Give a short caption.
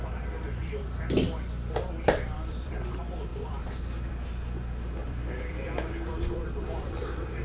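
Cardboard case being handled and opened.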